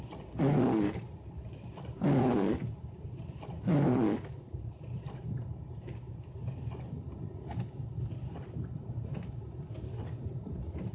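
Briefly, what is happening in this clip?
Windshield wiper blades swishing across a snowy windshield, each stroke a short loud swish.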